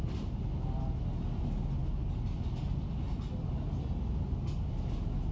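Sakurajima ferry's engines and propeller wash making a loud, steady low rumble, heard on the open deck at the stern as the ferry gets under way.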